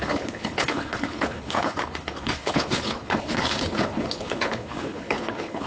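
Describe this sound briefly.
Hand screwdriver driving a screw through a steel ceiling flange into the ceiling.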